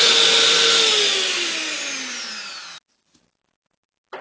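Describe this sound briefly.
Electric hand mixer with twin wire beaters whipping egg whites into meringue in a glass bowl. The motor steps up in speed just after starting.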